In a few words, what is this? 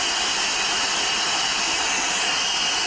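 torch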